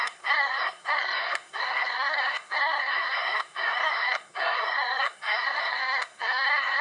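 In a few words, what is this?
CB radio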